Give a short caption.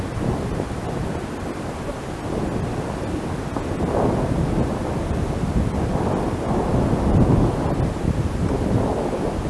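Wind buffeting the microphone in uneven gusts.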